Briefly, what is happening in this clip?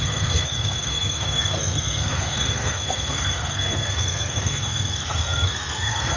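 Riverside ambience: a steady low rumble of wind and flowing river water.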